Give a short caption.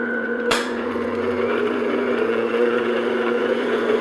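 A few light clicks and knocks as the beater is fitted and the head of a stand mixer is lowered.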